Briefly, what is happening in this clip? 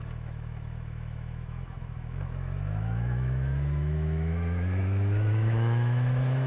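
Kawasaki Ninja 1000's inline-four engine and exhaust heard while riding.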